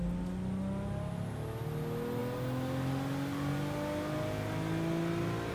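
Nissan RB26 straight-six in a Datsun 240Z making a full-throttle pull on a chassis dyno, its revs climbing steadily and unbroken under load, with a faint high whistle rising along with it.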